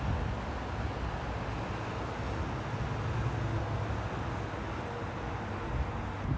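Steady freeway traffic noise from many cars and semi-trucks passing: tyre hiss and engine rumble, with a low engine drone through the middle.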